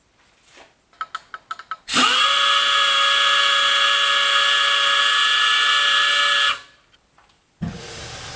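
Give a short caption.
Light clicks and taps of tool handling.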